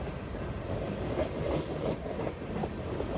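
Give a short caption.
Freight cars (covered hoppers and open gondolas) rolling past close by: a steady rumble of steel wheels on the rail, with clicks as the wheels cross rail joints.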